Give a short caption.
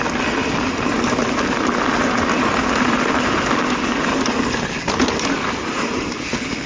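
Mountain bike tyres rolling over a gravel road, a steady crunching rattle of loose stones and bike parts, with a few sharp clicks.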